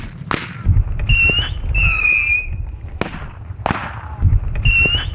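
Small firecrackers going off in a string of sharp cracks, mixed with short, shrill whistling tones that rise and fall.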